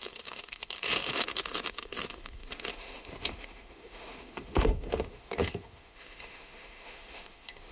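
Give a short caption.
Scattered clicks, taps and knocks of fishing gear being handled on a bass boat's deck, a rod and reel being worked.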